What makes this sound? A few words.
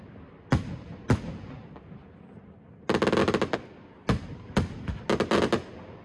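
fireworks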